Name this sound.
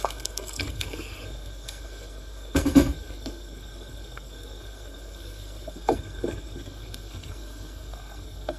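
water pouring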